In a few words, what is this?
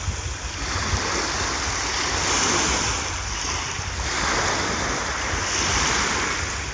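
sea waves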